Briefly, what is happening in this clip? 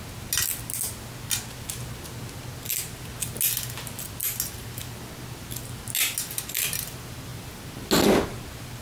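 Small pieces of glass and hand tools clicking and clinking on a hard work surface: about a dozen short, sharp clicks spread irregularly.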